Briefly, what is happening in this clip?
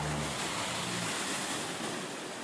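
Nissan Patrol GR 4x4's engine revving up steadily under load as it drives into a river ford.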